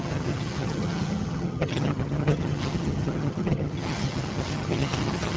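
Bass boat's outboard motor running at speed through rough water, with heavy wind on the microphone and spray hissing. The hull slaps the waves several times, sharpest about one and a half seconds in and just before the end, as the boat comes off a wave and lands sideways in the trough.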